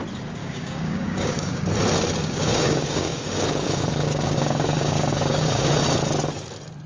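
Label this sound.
sewing machine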